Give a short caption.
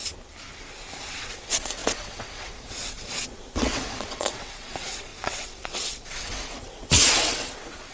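Hands squeezing and crumbling a large heap of baking soda: an uneven run of soft, gritty crunches as the powder packs and breaks apart, with a few louder crunches along the way.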